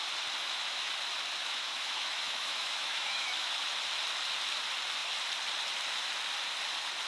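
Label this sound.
river rapids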